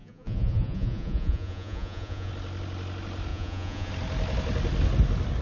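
An engine running steadily with a low rumble, mixed with outdoor noise. It cuts in suddenly about half a second in.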